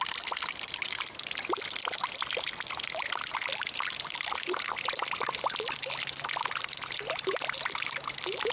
rain on roof and trees - water butt during rain
stafsäter recordings.
recorded july, 2008.
sweden